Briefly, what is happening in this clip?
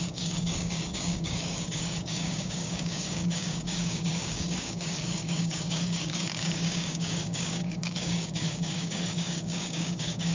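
Aerosol spray paint can hissing as paint is sprayed onto paper, in a run of bursts broken by many brief pauses, over a steady low hum.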